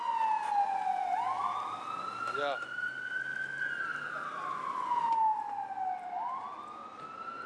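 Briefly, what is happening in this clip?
Ambulance siren.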